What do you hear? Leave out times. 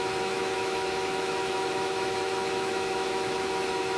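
Steady background hum made of several fixed tones under an even hiss.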